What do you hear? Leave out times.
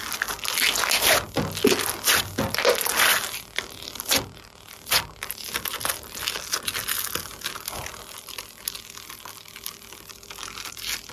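Hands squishing, stretching and folding glossy slime: a dense run of sticky clicks, crackles and pops as the slime pulls apart and air pockets burst.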